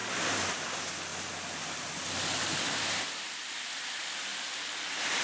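A car's tyres ploughing through floodwater over the road, throwing up a rushing spray that swells and eases three times.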